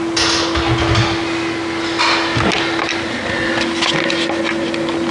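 Several sharp clicks and some rustling as a computer is operated, over a steady low hum. The clicks come in a cluster from about two seconds in until near the end.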